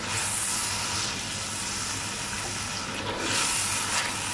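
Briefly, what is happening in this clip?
Chicken, yogurt and lemon juice sizzling in a karahi while a silicone spatula stirs and scrapes through the mix.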